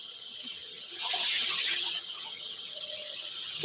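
A pan of tomato masala sizzling faintly, with a brief soft hiss about a second in that fades a second later; otherwise near silence.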